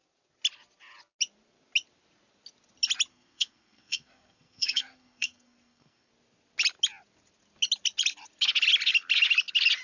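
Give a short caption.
Mouse squeaking.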